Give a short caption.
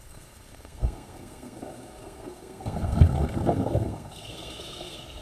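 Underwater recording of scuba divers breathing through regulators.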